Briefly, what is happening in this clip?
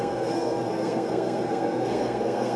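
Steady hum of room machinery.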